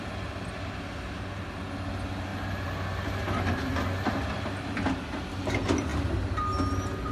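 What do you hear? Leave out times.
Tracked excavator's diesel engine running steadily.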